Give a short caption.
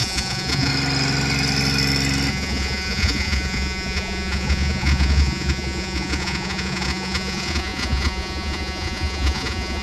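AGT NT18K mini excavator's engine running steadily while the hydraulics work the boom, arm and bucket. The engine note shifts several times as the controls are worked, and a few sharp knocks come through along the way.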